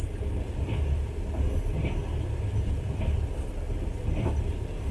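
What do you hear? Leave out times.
Steady low rumble of a passenger train running along the track, heard from inside the carriage, with faint irregular clicks and rattles on top.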